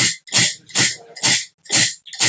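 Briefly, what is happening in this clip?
A spinning prize wheel's pointer ticks over its pegs.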